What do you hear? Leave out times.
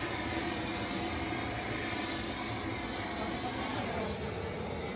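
Large hose-fed handheld gas torch burning at full flame, a steady loud rush of flame, as it sears fish on a grill.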